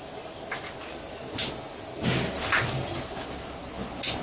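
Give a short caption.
Bonsai scissors snipping small twigs on a leafless elm bonsai, cutting away dry twigs: about seven sharp, irregularly spaced clicks of the blades.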